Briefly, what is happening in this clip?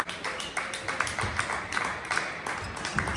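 Table tennis balls clicking off bats and the table in quick, irregular succession during rallies, with a few low thumps among them.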